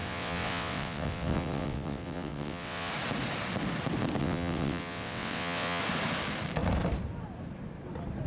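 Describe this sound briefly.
A dense, unbroken barrage of aerial firework shells bursting in quick succession, bangs overlapping with crackle: the finale of a fireworks display.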